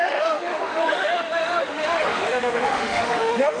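Speech: a man talking over the chatter of a crowd.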